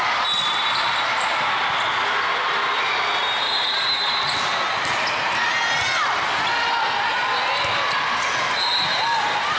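Steady din of a large sports hall during volleyball play: background chatter from many people, sneakers squeaking on the court and balls being hit.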